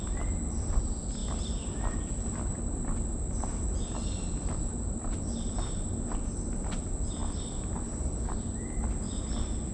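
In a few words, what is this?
footsteps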